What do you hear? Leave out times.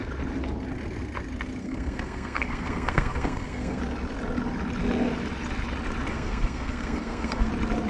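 2022 Nukeproof Dissent Comp mountain bike riding down a dirt trail: tyres rolling over dirt and leaves, with the frame and drivetrain rattling and clicking over roots and rocks. Wind rumbles on the microphone throughout.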